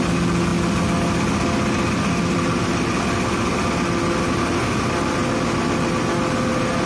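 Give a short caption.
AF high-pressure oil-free air compressors, 355 kW machines rated for 40 bar, running at full load: a loud, steady machinery drone with several steady hum tones over a fast low throb.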